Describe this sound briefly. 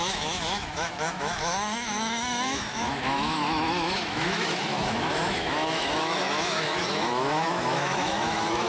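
A pack of large-scale (1:5) off-road RC buggies racing, their small two-stroke petrol engines whining together. Many engine notes overlap and keep rising and falling as the cars accelerate and back off around the dirt track.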